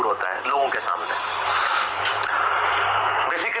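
A man speaking in a lecture, with a stretch of hiss in the middle and a steady low electrical hum underneath.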